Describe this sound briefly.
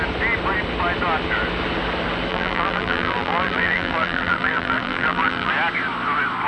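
Indistinct chatter of many voices over the steady drone of a helicopter engine.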